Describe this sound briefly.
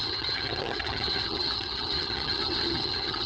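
Mountain bike coasting downhill on a rough road: the rear freehub ticks continuously as a steady high buzz, with rattles and knocks from the bike over bumps.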